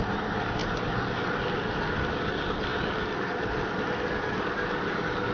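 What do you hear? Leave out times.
Large-scale garden model train rolling along its outdoor track, heard from a car riding in the train: a steady running noise of wheels on rails.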